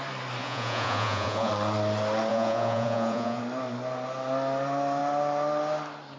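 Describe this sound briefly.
Suzuki Swift hatchback's four-cylinder engine revving hard through a tight cone slalom, its pitch climbing with each burst of throttle and dropping on the lifts and gear changes.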